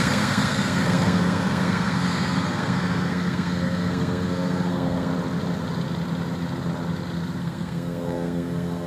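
Waco YKS-6 cabin biplane's Jacobs seven-cylinder radial engine droning as the plane climbs away after takeoff, steadily fading with distance.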